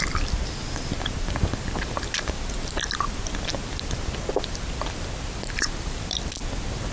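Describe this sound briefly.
Close-miked mouth sounds of sucking and licking a hard-candy lollipop.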